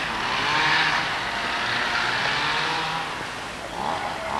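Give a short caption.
A road vehicle passing close by.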